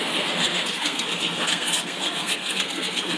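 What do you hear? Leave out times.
Fried snack production line running, with its mesh conveyor belts and gear motors giving a steady, dense machinery noise.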